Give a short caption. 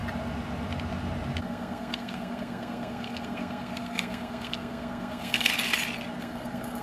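Light metallic clicks and jingles of fishing hooks and thin wire being handled and fitted together, a few at a time, over a steady background hum.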